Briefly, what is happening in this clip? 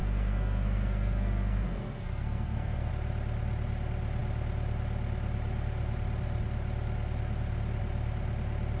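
Hyundai excavator's diesel engine running steadily under hydraulic load as the bucket digs.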